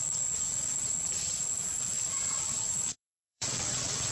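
Forest ambience: insects holding one steady high-pitched drone over a constant low rumble, with a few faint bird chirps. The sound cuts out for about half a second nearly three and a half seconds in, then comes back louder.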